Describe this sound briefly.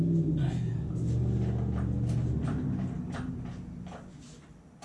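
Homemade steel gantry crane rolling across a concrete floor under a 4900-pound lathe.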